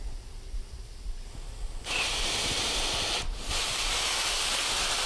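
Compressed air from an air gun hissing into a Brembo six-piston brake caliper to blow the pistons out, in two blasts of about one and two seconds with a brief break between. The air escapes without freeing the pistons.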